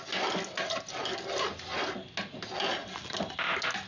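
A ladle stirring and scraping in a pressure cooker of thick mutton gravy while flour-and-water slurry is poured in, with irregular knocks and scrapes against the pot; the loudest cluster comes near the end.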